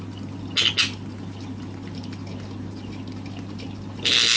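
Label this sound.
parrot chick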